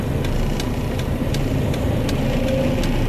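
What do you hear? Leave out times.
Car idling at a standstill, heard from inside the cabin: a steady low engine hum.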